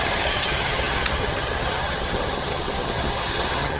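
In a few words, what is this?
plastic wrapper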